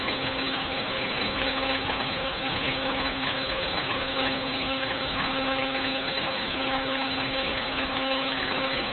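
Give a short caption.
Steady electrical hum over an even hiss, with no other sound. The lowest hum tone pulses slowly and evenly.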